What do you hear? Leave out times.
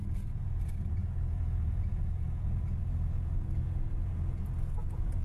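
Vehicle engine running steadily, heard from inside the cab while driving on a dirt road: a loud, even low hum, with a few short clicks or rattles over it.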